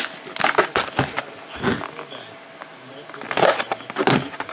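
Plastic shrink wrap on a sealed trading-card box crinkling as it is handled. Near the end come a few sharp clicks and scrapes as a utility knife cuts into the wrap.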